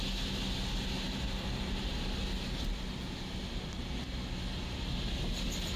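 Steady engine and road noise of a vehicle driving along a road, mostly low rumble with a faint constant hum.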